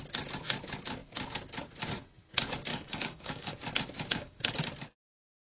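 Typewriter typing: a rapid run of key strikes, a brief pause about two seconds in, then a second run that stops about four and a half seconds in.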